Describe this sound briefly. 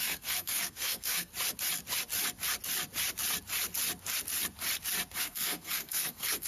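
Corona 18-inch RazorTOOTH pruning saw cutting through an 8-inch log of green bull pine (ponderosa pine).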